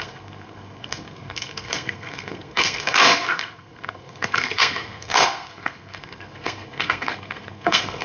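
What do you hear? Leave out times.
Clear plastic clamshell packaging of a laptop RAM module being handled and prised open: scattered crackles and several sharp plastic snaps.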